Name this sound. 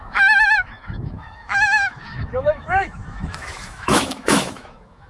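goose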